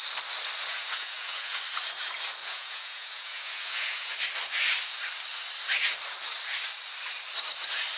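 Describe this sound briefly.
Purple-throated sunbird calling.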